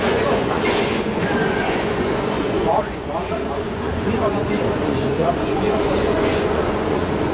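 Underground airport shuttle train running: a steady low rumble with a humming tone, with people talking over it.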